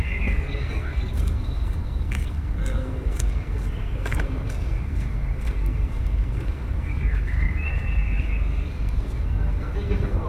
Berlin: Vermessungspunkt Maybachufer / Bürknerstraße - Klangvermessung Kreuzkölln ::: 12.07.2012 ::: 04:09